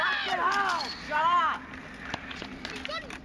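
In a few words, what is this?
children's voices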